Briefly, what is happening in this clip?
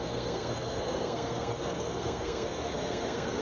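Large rooftop HVAC equipment running: a steady, even drone of fan noise with a low hum underneath.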